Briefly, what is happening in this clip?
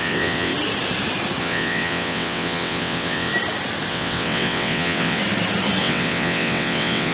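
Evening forest insect chorus: a steady high-pitched buzzing.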